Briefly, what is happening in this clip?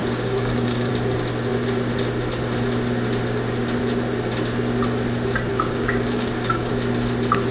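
Kitchen faucet water falling into the sink, with irregular drips, splashes and little plinks as a cat bats at the stream.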